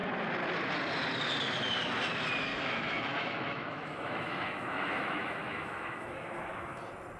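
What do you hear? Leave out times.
An A-10 Thunderbolt II's twin TF34 turbofan engines passing overhead: loud rushing jet noise.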